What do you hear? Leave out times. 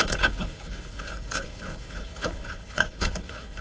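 Small metallic clicks and scrapes of a new throttle cable being hooked back onto a golf cart's accelerator pedal linkage and return spring.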